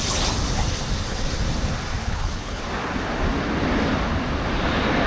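Gulfstream G450 business jet's twin Rolls-Royce Tay turbofans during the landing rollout, largely masked by heavy wind buffeting on the microphone. A broad rushing jet noise swells from about three seconds in.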